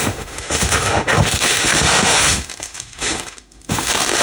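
Bubble wrap and cardboard packaging being handled: crinkling and crackling as a hand opens the box flaps and rummages through the bubble wrap, in two spells with a short lull before the second, which starts about four seconds in.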